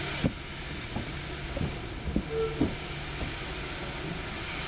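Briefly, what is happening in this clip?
GWR 2800 class 2-8-0 steam locomotive No. 2857 pulling away slowly.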